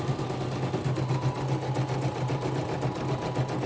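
Elnoss portable embroidery machine stitching at speed, rapid even needle strokes over a steady motor whine. It is running a design after its hook area was cleaned of lint and debris.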